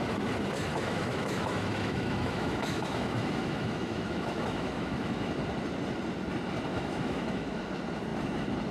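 JR 285 series sleeper electric train pulling out: its wheels click over the rail joints several times a second during the first three seconds, then the clicking gives way to a steadier rumble as the train draws away.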